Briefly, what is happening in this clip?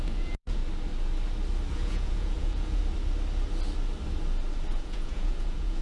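Inside the upper deck of a double-decker bus on the move: a steady low rumble of the bus's drivetrain and ride noise.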